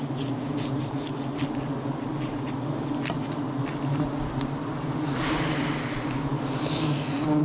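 A swarm of wild honeybees buzzing steadily around their cut-open nest. A few sharp clicks and brief rustles break through the buzz, the loudest near the end.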